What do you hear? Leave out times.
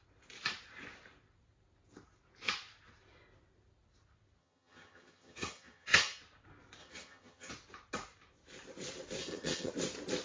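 Kitchen scissors snipping through a perch's fins.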